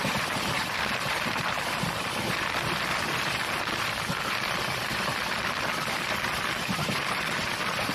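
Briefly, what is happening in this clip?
Steady rushing noise of a passenger train in motion, heard from on board: wheels on the rails and air rushing past, with a fine crackle over a low rumble.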